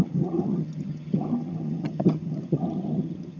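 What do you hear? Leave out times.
Underwater noise picked up by an iPhone 4 sealed in a cheap waterproof case: a muffled low sloshing of water moving against the case, swelling and fading unevenly. Scattered sharp clicks run through it.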